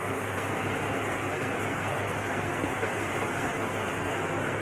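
Shower water running: a steady, even rush that starts suddenly and holds level.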